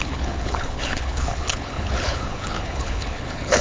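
Hands squeezing and mashing soaked rice in water in a steel plate: small wet squelches, drips and clicks, with a louder short noise near the end.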